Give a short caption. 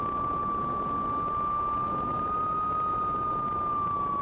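RC plane's motor and propeller running, heard from a camera on board: a steady whine whose pitch wavers slowly up and down, over a rush of wind noise.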